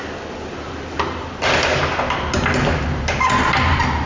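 Toilet cubicle door being handled and pushed open: a sudden loud knock about one and a half seconds in, then irregular clatter and knocks.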